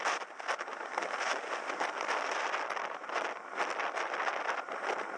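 Wind and road noise picked up by a bicycle-mounted camera while riding: a loud, rough rush peppered with constant crackles.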